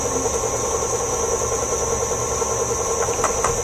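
KitchenAid Artisan stand mixer running steadily, its motor humming with a high whine. From about three seconds in there is a quick run of light knocks, about four a second.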